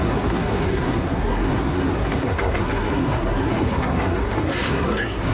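Outboard motorboat engines revving hard, their pitch rising and falling over a deep rush of water and spray, with a couple of sharp knocks about four and a half seconds in.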